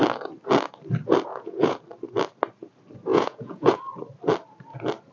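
Close-up mouth sounds of someone chewing crunchy snack chips, a crisp crunch about twice a second.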